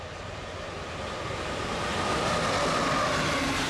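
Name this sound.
passenger train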